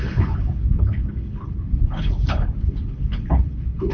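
Water lapping against a boat's hull, with a few soft clicks and taps.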